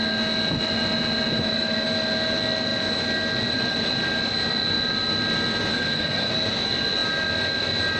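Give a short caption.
Pet-treat extrusion line machinery running: a steady mechanical drone with a constant high-pitched whine over it.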